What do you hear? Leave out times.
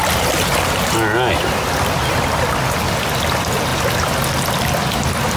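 Steady rush of a creek's flowing water, with light splashing as a wader works a long-handled dip net through it and lifts it out.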